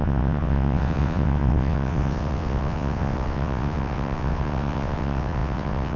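Wind buffeting the camera microphone: a steady low rumble with no distinct events.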